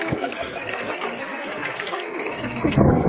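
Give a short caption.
Domestic pigeons cooing steadily.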